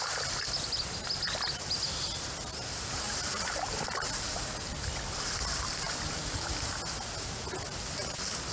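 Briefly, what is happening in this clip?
Grass and leafy weeds rustling in short bursts as hands push through and pull at them, over steady low outdoor noise.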